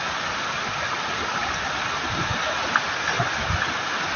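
Steady rush of a small river's flowing water, with a few soft low thumps and a click in the second half.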